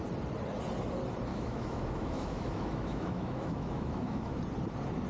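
Steady city traffic noise, a continuous low rumble of passing road vehicles.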